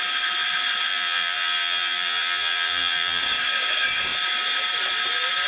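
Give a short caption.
Lathe running with a hand-held turning tool cutting a spinning cast cholla-skeleton blank: a steady high whine over a hiss of cutting.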